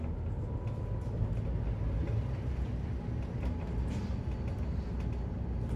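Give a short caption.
Mercedes-Benz Citaro G C2 articulated bus heard from inside at the front, its engine running and road noise steady as it pulls away and drives.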